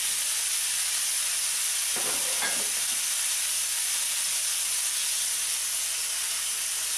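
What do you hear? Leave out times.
Chicken pieces searing skin-side down in a very hot oiled pan, sizzling steadily as the skin browns.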